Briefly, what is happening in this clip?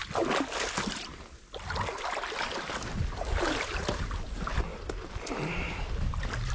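Boots wading through shallow lake water: irregular sloshing and splashing steps.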